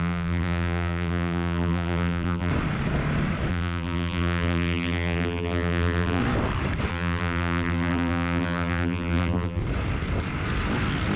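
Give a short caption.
Several motocross bikes racing, their engines revving up and falling back in overlapping pitches, loud and continuous.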